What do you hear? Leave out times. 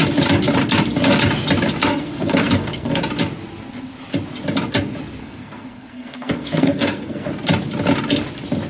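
A 1994 Kenmore 70 series direct-drive washer agitating with an empty tub: a quick run of clicks and knocks as the repaired agitator swings back and forth.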